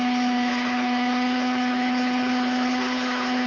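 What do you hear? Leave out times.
RC model plane's electric motor and propeller, heard from the onboard camera, running with a steady high whine.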